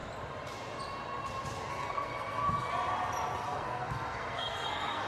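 A volleyball is struck by players' hands a few times during a rally, in a large indoor sports hall, with voices in the background.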